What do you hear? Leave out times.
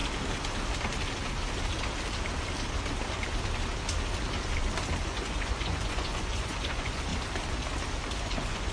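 Steady rain falling on a surface, a dense patter of drops.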